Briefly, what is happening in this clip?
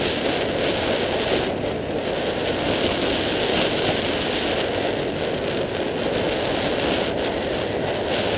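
Wind rushing over the microphone of a camera mounted on a moving motorcycle, mixed with the noise of the bike running along an off-road track.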